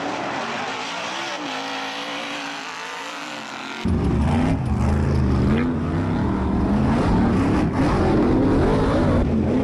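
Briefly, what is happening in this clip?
Ultra4 off-road race buggies' engines revving hard, their pitch rising and falling with the throttle.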